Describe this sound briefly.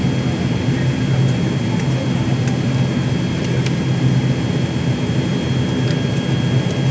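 ATR 72-600's Pratt & Whitney Canada PW100-series turboprop and its spinning propeller running steadily, heard from inside the cabin: a low, even drone with a thin steady high whine above it.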